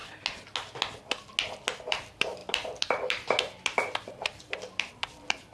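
Hands patting corn masa dough into gorditas: sharp, evenly paced slaps, about three to four a second.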